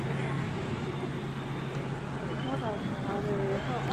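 Fire apparatus engine running steadily at a fire scene, a constant low drone, with faint distant voices.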